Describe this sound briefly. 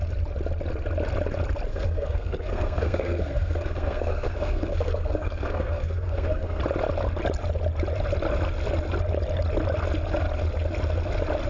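Steady rush and gurgle of water streaming past a camera held underwater as it moves through the sea, over a constant low rumble.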